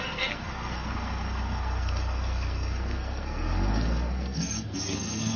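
Vehicle engine idling: a steady low rumble that swells briefly about three and a half seconds in, then cuts off near the end.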